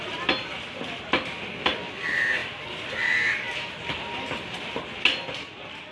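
Butcher's cleaver chopping beef on a wooden log chopping block: about five sharp blows at uneven intervals, with a gap in the middle of the run. Two brief high-pitched sounds come during the gap, over a steady background noise.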